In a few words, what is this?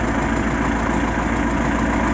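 tractor engine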